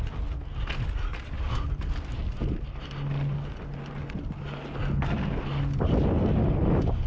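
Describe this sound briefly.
Mountain bike riding on dirt: wind rushing over the microphone and tyres rumbling over the ground, with frequent knocks and rattles from the bike.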